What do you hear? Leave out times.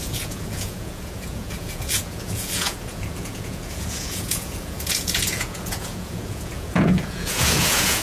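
Kitchen knife peeling dry, papery onion skins: scattered soft scrapes and crackles.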